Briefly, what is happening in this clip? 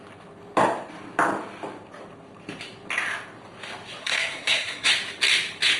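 Two sharp clinks.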